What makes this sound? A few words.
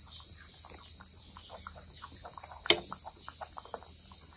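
insects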